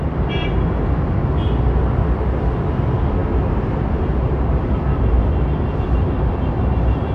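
Steady outdoor background rumble and hiss, heaviest in the low end, with two brief high chirps about a half and one and a half seconds in.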